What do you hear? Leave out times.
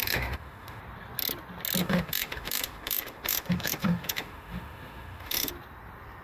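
Socket ratchet clicking in short irregular bursts as it tightens a new coolant temperature sensor into a Hyundai Terracan's thermostat housing.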